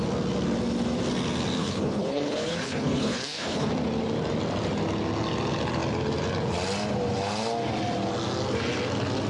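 A field of dirt-track pure stock and four-cylinder race cars lapping the oval together, their engines running steadily, with pitch rising and falling as individual cars rev and pass. The cars are running in the wet track during a rain delay.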